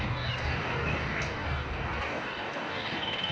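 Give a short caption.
Songbirds singing: a busy run of quick rising and falling whistles and chirps, with a few long, flat held notes. They sing over the steady rush of a fast-flowing river.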